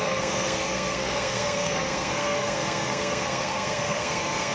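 Steady room tone: a low electrical hum with a faint constant tone over even hiss, with no distinct event.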